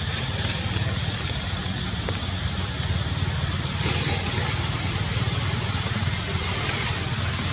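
Steady outdoor background noise: a low rumble with two brief hissing swells about midway and later on.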